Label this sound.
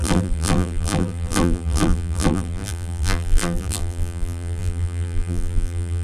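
ratchet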